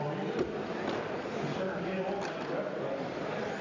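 Indistinct talking in a large hall, with a sharp click about half a second in.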